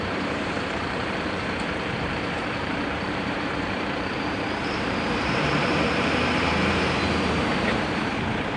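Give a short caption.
Diesel engines of Mercedes-Benz fire engines, a turntable ladder and a rescue engine, running steadily as they pull out of the station and wait.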